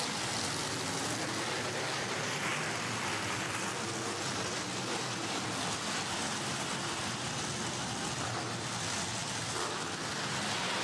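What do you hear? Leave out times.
Monster trucks' supercharged V8 engines running loud and unbroken, echoing around an indoor arena.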